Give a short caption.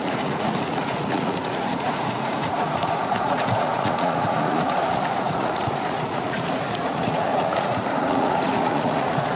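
Soft hoofbeats of an American Quarter Horse gelding on sand arena footing as it is ridden around the ring, over a steady background hiss.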